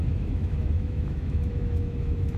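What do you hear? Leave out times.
Airbus A319 cabin noise as the airliner flares low over the runway on landing: a loud, steady rumble of airflow and engines.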